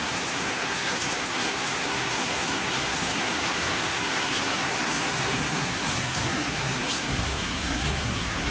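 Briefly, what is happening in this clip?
Heavy rain from a sudden thunderstorm pouring steadily onto surfaces, with scattered sharp drip ticks.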